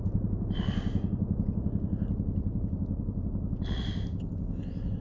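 Wind buffeting the microphone: a steady, low, fluttering rumble. Two short hissy sounds come through it, about a second in and again about four seconds in.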